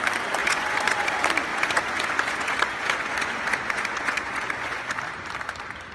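Audience applauding, with dense clapping that fades out near the end.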